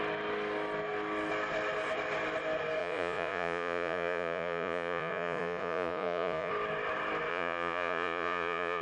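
Noise-rock band playing live: loud, steady wall of distorted electric guitar and bass holding droning notes.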